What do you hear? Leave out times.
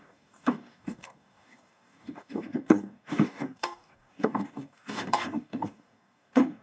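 9 mm plywood divider panels being slid into one another's slots and set in place: a string of irregular wooden knocks and clacks with some scraping between them.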